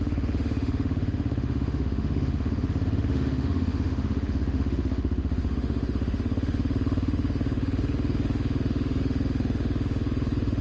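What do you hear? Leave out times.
Yamaha Raptor 700R quad's single-cylinder four-stroke engine running under way on a dirt trail.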